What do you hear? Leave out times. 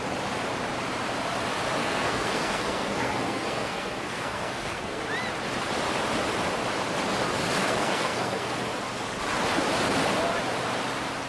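Small ocean waves breaking and washing up onto a sandy beach.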